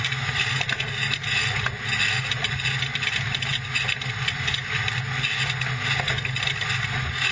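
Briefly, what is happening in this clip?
Off-road desert race truck driving at speed on a dirt track, heard from inside the cab: the engine runs steadily with an even pitch under a constant wash of tyre, gravel and chassis noise.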